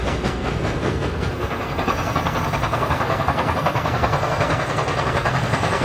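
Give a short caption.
Nickel Plate Road 765, a 2-8-4 Berkshire steam locomotive, working with its passenger train.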